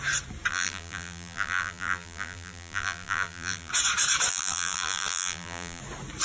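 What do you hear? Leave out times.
Paintbrush stroking and scrubbing on watercolour paper.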